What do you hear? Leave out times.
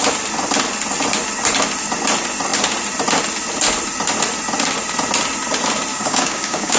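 Potter's wheel spinning while wet clay is shaped on it by hand.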